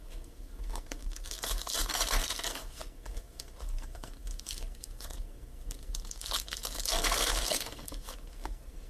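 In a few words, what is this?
foil wrapper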